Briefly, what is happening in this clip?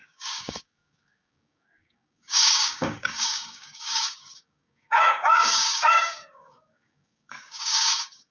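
Calico kittens mewing, short high cries coming in quick runs of several at a time, with brief pauses between runs.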